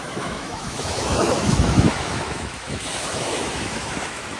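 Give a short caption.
Small lake waves washing onto a sandy shore, with wind blowing on the microphone.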